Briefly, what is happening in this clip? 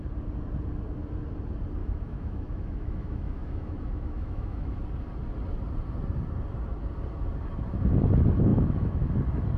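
Wind buffeting the microphone over a steady low rumble with a faint hum.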